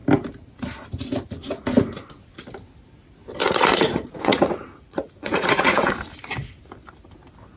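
Handling of a clear plastic craft bauble being pressed shut and turned over in the hands: a few small clicks and taps, then two rustling scrapes of plastic against hands, about three and a half and five and a half seconds in.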